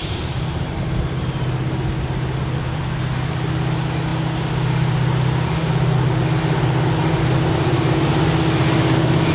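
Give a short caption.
Diesel locomotive engine running with a steady low drone, growing louder as the train draws nearer.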